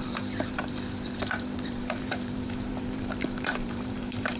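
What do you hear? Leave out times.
Electric cat water fountain's pump humming steadily with water trickling, while ice cubes in the bowl clink and tap irregularly as a kitten noses and paws at them.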